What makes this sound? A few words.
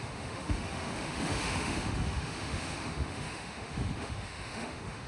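sea waves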